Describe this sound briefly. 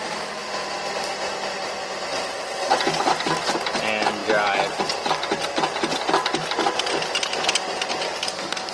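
2010 Mazda 3's 2.5-litre four-cylinder engine running with the automatic in reverse, the driven left front axle spinning loose where it has been ripped out of the hub, with a rapid steady mechanical clatter.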